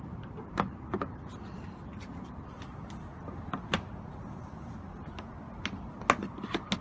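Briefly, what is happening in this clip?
Plastic clicks and knocks as a black plastic fog light cover is pressed and snapped into a plastic bumper cover: a few single clicks.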